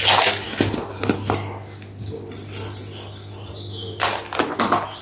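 A metal spoon clinking and scraping against a small ceramic bowl as lemongrass salt is spooned into it: a few sharp clinks, with a brief metallic ringing around the middle.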